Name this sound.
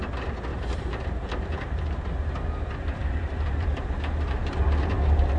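road traffic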